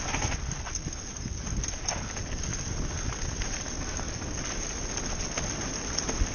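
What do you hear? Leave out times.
Wind buffeting the microphone and tyres rattling over a rough dirt trail at speed, with a steady high-pitched hiss.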